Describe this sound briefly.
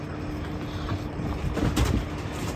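Mastiffs eating raw chicken from a steel bowl: wet chewing, licking and small crunching clicks.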